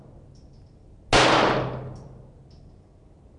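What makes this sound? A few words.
pistol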